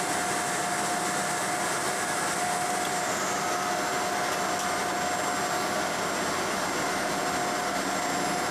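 Steady cabin noise inside a Boeing 777-200ER on the ground: an even rush of air with a steady whine from the running engines and cabin systems. The whine fades just before the end.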